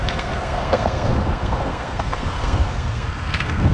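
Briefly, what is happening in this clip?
Wind buffeting the microphone of a riding cyclist: a loud, uneven low rumble with scattered short clicks.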